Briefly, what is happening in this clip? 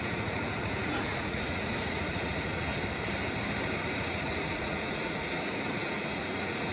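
Handheld canister gas torch burning with a steady hiss, brazing an access valve onto a refrigerator compressor's tubing.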